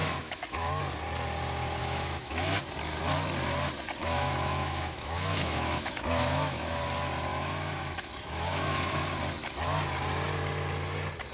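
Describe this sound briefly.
Gas string trimmer's two-stroke engine running at high speed, its pitch rising and falling, as the spinning line edges grass along a concrete curb.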